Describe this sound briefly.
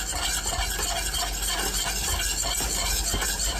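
Wire whisk stirring thickened egg-custard eggnog base in a stainless steel saucepan, the wires rapidly ticking and scraping against the pan.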